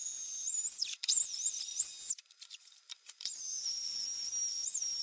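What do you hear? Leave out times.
Handheld electric router running at full speed with a high-pitched whine, its pitch dipping each time the bit bites into the pine board it is grooving.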